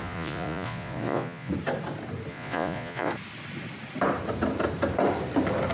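Light, sharp knocks and clicks of wooden parts being handled and seated in a mortise-and-tenon joint, about six scattered over several seconds, the loudest about five seconds in.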